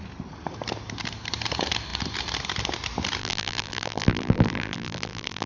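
Ground fountain firework spraying sparks, a steady hiss with dense crackling. Two low thumps come about four seconds in.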